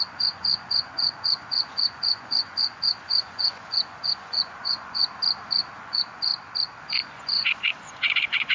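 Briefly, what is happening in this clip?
A bluethroat (Luscinia svecica) singing. Quick varied phrases of high notes come first.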